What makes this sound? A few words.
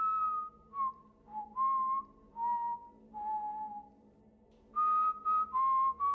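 whistling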